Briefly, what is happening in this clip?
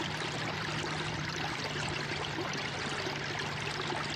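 Stream water lapping and trickling, a continuous, even rush of running water.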